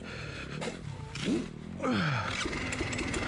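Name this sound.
motorcycle engine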